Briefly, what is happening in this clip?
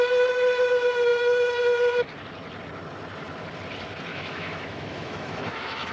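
A railway horn sounds one long, steady single-note blast.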